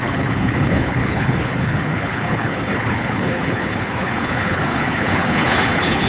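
Steady street traffic noise from vehicles idling and creeping in congested traffic, with a low, continuous engine hum from a city bus close by.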